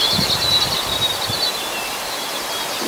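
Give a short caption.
Small songbirds singing high, rapid trilled phrases over a faint outdoor background.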